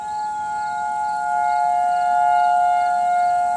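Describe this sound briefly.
Federal Signal outdoor tornado warning sirens sounding a steady, two-pitch tone during a siren test, several heard together across town.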